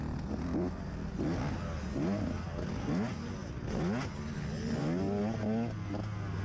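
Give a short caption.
Dirt bike engine revving hard and falling back over and over as the throttle is worked and gears change.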